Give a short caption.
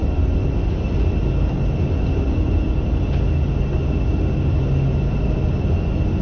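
Jet engines of a KC-135 Stratotanker running, heard inside the cabin: a steady low rumble with a thin, steady high whine over it.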